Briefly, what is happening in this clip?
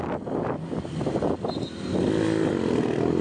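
Adventure motorcycle's engine pulling away and riding the cone course in short bursts of throttle.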